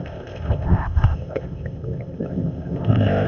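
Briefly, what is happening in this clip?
Scuba breathing heard underwater through a regulator.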